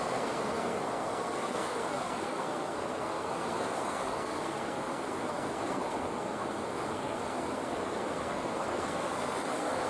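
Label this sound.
surf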